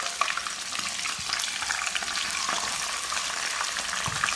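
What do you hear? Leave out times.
Stuffed torpedo scad (cencaru) sizzling as it shallow-fries in hot oil in a wok.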